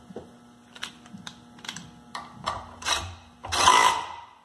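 Clicks and light clatter of tools and metal parts being handled, then a cordless DeWalt driver with a 9/16 socket runs in two short loud bursts about three and four seconds in, tightening the bolt that fastens the generator's handle.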